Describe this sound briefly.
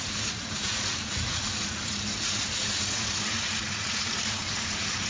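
Steady background hiss of a commercial kitchen.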